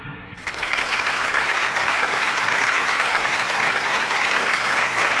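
Applause, a dense crackle of many hands clapping, starting abruptly about half a second in and cutting off abruptly near the end.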